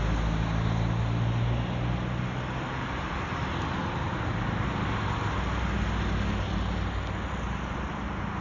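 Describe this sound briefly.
Road traffic on a multi-lane avenue.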